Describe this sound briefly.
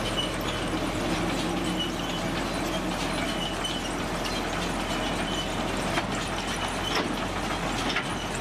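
New Holland BR7090 round baler running under tractor power, making a steady mechanical clatter with rattling and ticking.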